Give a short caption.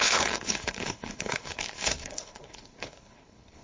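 Wrapper of a trading card pack crinkling and tearing as it is opened by hand.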